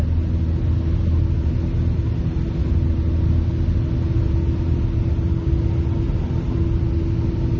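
Cabin noise of a Piper PA-28-160 Cherokee in cruise flight: the steady drone of its four-cylinder Lycoming O-320 engine and propeller, a low hum with a constant higher tone over it.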